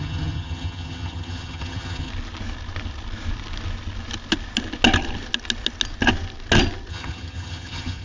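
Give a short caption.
Mountain bike rolling over a loose dirt track.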